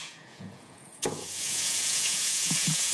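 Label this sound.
frying pan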